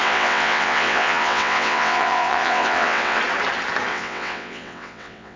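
Audience applauding, the clapping steady at first and then dying away over the last second or two.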